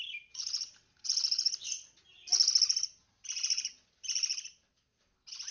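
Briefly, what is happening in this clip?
Budgerigars chirping.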